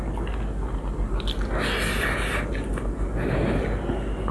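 People chewing mouthfuls of kacchi biryani, with small wet clicks and smacks. Two short hissy bursts come through, one about halfway and one at the end.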